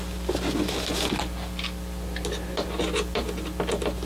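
Scattered small metallic clicks and ticks from a screwdriver turning the mounting screws of a motherboard MOSFET waterblock, over a steady low electrical hum.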